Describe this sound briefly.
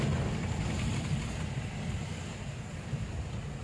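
A car driving along a road: steady engine and tyre rumble.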